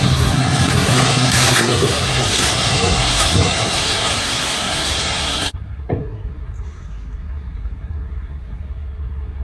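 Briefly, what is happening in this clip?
Heavy truck engine running and revving up.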